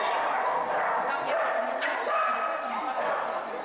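A dog barking and yipping over people's voices.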